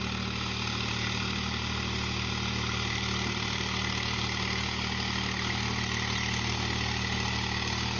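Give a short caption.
Swaraj 735 tractor's three-cylinder diesel engine running steadily under load while its rotavator churns a flooded paddy field, with a steady high whine above the engine note. The sound grows gradually louder as the tractor draws nearer.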